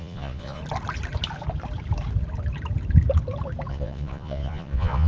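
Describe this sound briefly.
Water sloshing and trickling around a small wooden outrigger boat that has taken on water and is close to swamping, with scattered light clicks and a few dull knocks against the hull.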